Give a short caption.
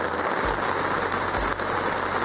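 Heavy rain falling steadily on grass, trees and gravel: a dense, even hiss with no let-up.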